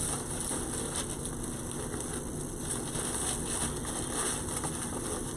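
Ribbon loops of a bow rustling and crinkling in scattered light bursts as they are fluffed and shifted by hand.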